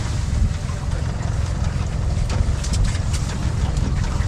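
Steady low rumble on a small boat, with a few faint clicks a little past halfway as chicken is packed into a crab pot's bait cage.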